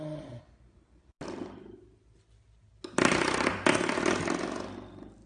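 A serval growls low and wavering for under a second. Then a spring doorstop, pawed and bitten by a puppy, is flicked and twangs with a buzzing rattle. This happens about three times, and the two flicks past the middle are the loudest and ring for a moment.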